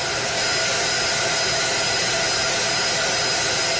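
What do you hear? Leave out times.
K-40 CO2 laser cutter running an engraving job on a turning cup: a loud, steady blower-like whir with several steady tones over it.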